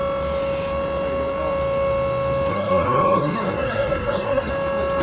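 Forklift running with a steady, unchanging whine and a low hum underneath.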